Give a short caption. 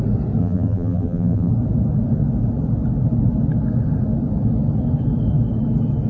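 A steady low background rumble.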